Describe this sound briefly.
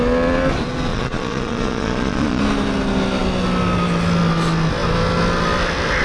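Triumph Street Triple 765 RS's 765cc inline-three engine under way, over a steady rush of noise.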